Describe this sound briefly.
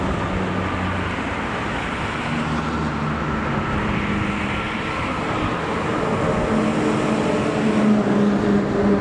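Highway traffic: intercity coaches and cars passing at speed on a toll road, a steady rush of engines and tyres.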